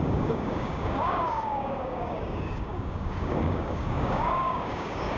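Wind buffeting the camera microphone in paraglider flight, with two long drawn-out cries from the passenger: one falling in pitch about a second in, one rising and held near the end.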